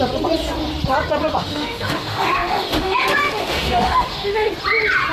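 Several people talking and calling out in the background, some of the voices high-pitched, with a few sharp knocks in between.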